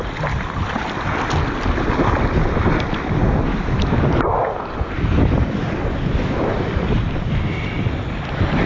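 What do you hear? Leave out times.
Surfboard being paddled hard through choppy water: repeated hand strokes splashing and water rushing along the board, with wind buffeting the microphone.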